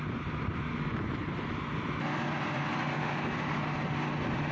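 Hurricane wind blowing over the microphone, a dense steady rush, with a steady low hum underneath that grows stronger about two seconds in.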